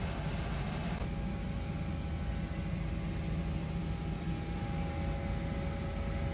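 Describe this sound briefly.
Helicopter engine and rotor noise heard inside the cabin in flight, a loud, steady drone.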